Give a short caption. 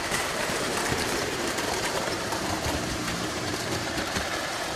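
O-gauge three-rail model train running on metal track.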